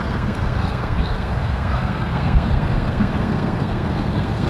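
Steady low rumbling noise with no clear pitch or rhythm.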